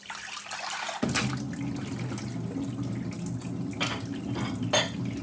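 Kitchen tap running into the sink as dishes are rinsed, the flow growing much stronger about a second in and then running steadily, with a few sharp knocks of crockery.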